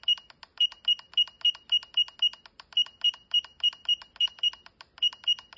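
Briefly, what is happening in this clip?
SATLINK WS-6990 DVB-T modulator's keypad beeping.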